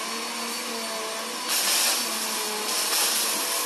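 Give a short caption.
Upright bagless vacuum cleaner running on carpet, its motor whine wavering in pitch as it is pushed back and forth.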